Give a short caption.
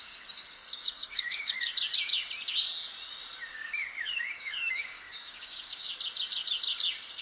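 Several songbirds singing, with fast chirping trills and short calls over faint outdoor background noise.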